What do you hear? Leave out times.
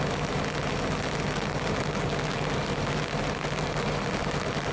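Tractor running while a rear-mounted steel grader blade scrapes slush and gravel along a road, a steady gritty hiss with a couple of sharp knocks.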